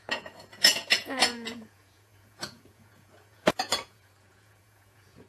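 Ceramic bowls clinking and knocking as they are handled and sorted: a scattered run of sharp clinks, with clusters about a second in and about four seconds in.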